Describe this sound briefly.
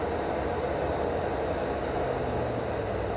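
Steady drone of a CSA PS28 Cruiser light aircraft's Rotax 912 four-cylinder engine and propeller in flight.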